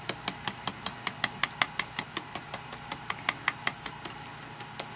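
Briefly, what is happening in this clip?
Sharpie permanent marker drawing on a playing card.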